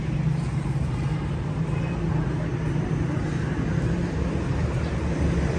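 Steady road traffic rumble from cars on a city street, a continuous low hum without distinct events.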